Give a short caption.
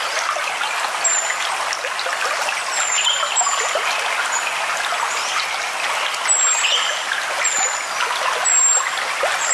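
Steady rush of flowing water, like a trickling stream.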